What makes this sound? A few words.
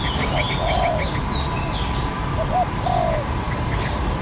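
dove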